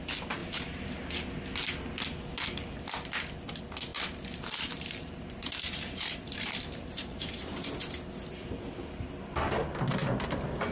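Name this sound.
salt grinder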